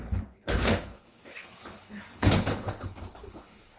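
Hotel room door clunking twice as it is opened: two sharp knocks with a low thud, about a second in and again about two and a half seconds in.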